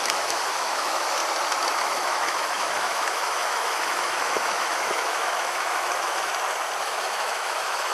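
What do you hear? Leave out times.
G scale model Class 66 diesel locomotive running along garden railway track: a steady whir of its electric motor, gears and wheels on the rails, with scattered clicks from the wheels over the rail joints.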